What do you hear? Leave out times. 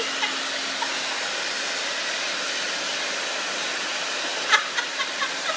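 Hand-held hair dryer running: a steady rush of blown air.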